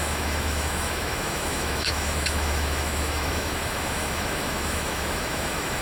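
Steady outdoor background noise with a constant low rumble, broken about two seconds in by two sharp clicks half a second apart, the first much louder than the second.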